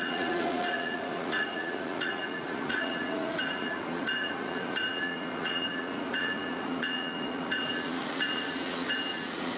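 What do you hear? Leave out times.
Amtrak ACS-64 electric locomotive and its passenger cars rolling into the station.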